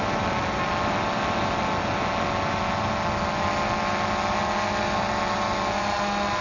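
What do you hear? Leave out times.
DJI Phantom FC40 quadcopter's four motors and 9450 propellers buzzing in flight, heard from the camera carried on it: a steady whine of several close pitches that waver as the drone manoeuvres, over a constant rumble and hiss.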